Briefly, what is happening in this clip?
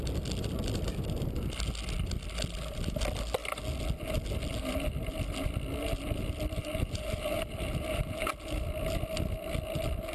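Steady rumble of wind on the microphone of a bicycle-mounted camera while the bike is ridden, with the bicycle rattling and knocking over the cyclocross course.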